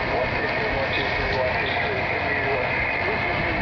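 A distant station's single-sideband voice coming through a Yaesu FT-817ND receiver from the FO-29 satellite downlink, faint and wavering under steady hiss.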